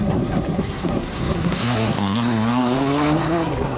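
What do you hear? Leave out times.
Rally cars passing one after another at racing speed, their engines revving hard with the pitch climbing and falling through gear changes several times over.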